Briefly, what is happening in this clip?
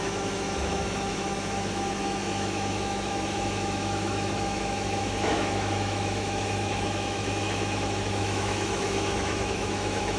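Stainless-steel coriander grinding machine (spice pulverizer) running steadily on its electric motor: a constant mechanical hum with a steady whine on top.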